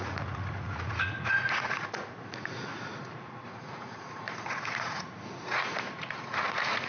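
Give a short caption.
Blue paper shop towel rustling and crinkling in irregular bursts as it wipes old grease out of the compound's gears and bearings, with a few light clicks against the metal parts.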